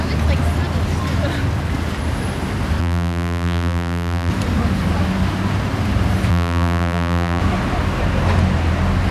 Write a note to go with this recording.
Walk south down 5th Avenue from near Central Park on a busy morning. MixPre 3 with 2 x Beyer Lavaliers in a small rucksack on my back. The mics are in each ventilated side pocket with home made wind screens. This gives more stereo separation as the sound sources get closer. I have to be careful not to cause noise by walking too fast. I think the bells are St. Patricks Cathedral.